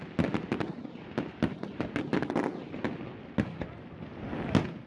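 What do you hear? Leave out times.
Fireworks display: aerial shells bursting in rapid succession, a dense run of sharp bangs and crackles overlapping one another.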